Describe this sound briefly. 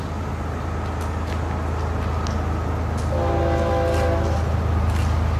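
Norfolk Southern freight train's diesel locomotives approaching, a low engine rumble growing steadily louder.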